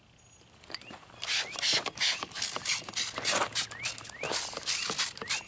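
Hand trigger spray bottle of citrus degreaser spritzing onto a plastic engine cover in a rapid series of short hissing squirts, about two to three a second, starting after a quiet second and a half.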